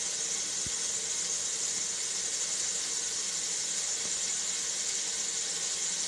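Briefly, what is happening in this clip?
Steady mechanical hum with a strong high hiss, from machinery running, with a few faint clicks.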